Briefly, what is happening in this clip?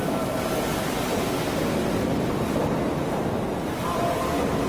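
Steady rumble of a boat's engine with the wash of water, heard from aboard a boat moving along a canal.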